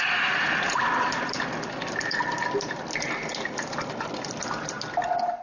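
Water dripping in irregular ticks and plinks, some with a short ringing tone. It fades after a louder burst at the start, and near the end it cuts off abruptly into a steady low hum.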